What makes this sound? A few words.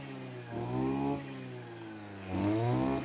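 brush cutter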